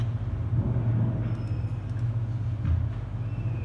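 A steady low hum with faint rumbling room noise.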